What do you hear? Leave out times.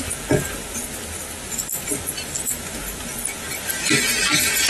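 Small wire whisk beating soft cream cheese in a glass mixing bowl.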